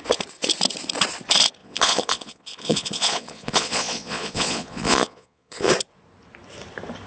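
Handling noise on an SJCAM M10+ action camera: a child's hands and fingers rubbing, scraping and knocking against the camera body as it is grabbed and moved about. A dense run of scrapes and knocks that dies away about two-thirds of the way through.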